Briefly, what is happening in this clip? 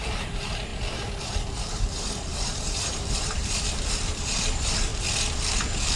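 Wind rumbling on the microphone while riding a bicycle, with light rattling from the bike over the path.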